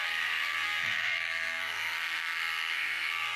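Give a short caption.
A few sharp clicks of pet nail clippers.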